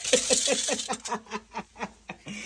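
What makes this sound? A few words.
laughter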